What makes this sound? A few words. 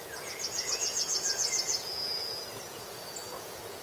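songbird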